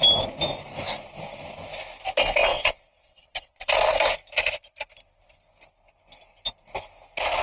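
Short bursts of metallic clinking and rattling, the loudest about three and a half seconds in, with a few single clicks and near silence between them.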